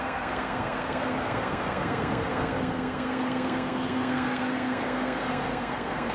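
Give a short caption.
Strong wind blowing and buffeting the microphone.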